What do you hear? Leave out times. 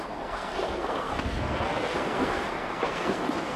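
Shallow ocean surf washing steadily over a sandy beach, with wind buffeting the microphone.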